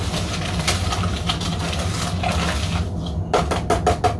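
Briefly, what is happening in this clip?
Hand whisk mixing butter, sugar and salt in a plastic bowl.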